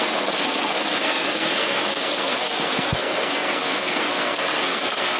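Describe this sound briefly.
Large-scale model trains running on track.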